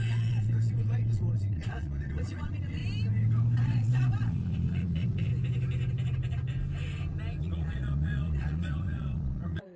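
Steady low drone of a car driving at highway speed, heard from inside the cabin, with voices talking over it.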